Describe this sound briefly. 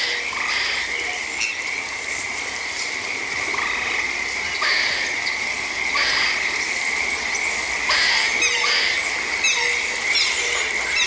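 Outdoor frog chorus fading in from silence: frogs croaking over a steady high-pitched drone.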